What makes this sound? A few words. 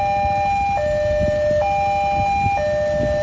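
level crossing siren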